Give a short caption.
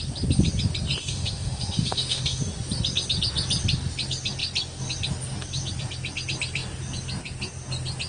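Chirping from a bird or insect heard in the background.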